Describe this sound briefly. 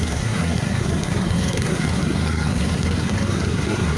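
Small petrol engines running steadily while driving along a road: a continuous low rumble that holds the same speed throughout.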